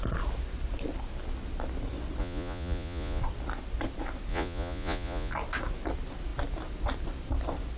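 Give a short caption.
A person biting and chewing madeleines, with many small irregular crunches and wet mouth clicks.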